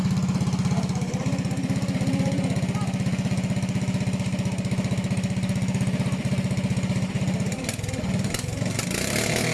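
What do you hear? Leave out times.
A pump boat's small engine running steadily close by.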